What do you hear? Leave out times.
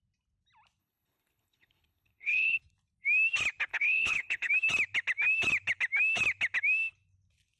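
Grey francolin calling loudly: one short note.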